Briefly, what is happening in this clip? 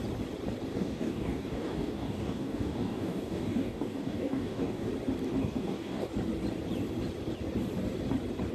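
Mumbai suburban electric local train running at speed, heard from on board: a steady rumble of wheels on the rails.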